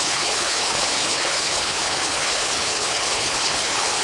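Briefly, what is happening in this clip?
Crabtree Falls, a tall waterfall cascading down a rock face, pouring in a loud, steady, hissing rush of water.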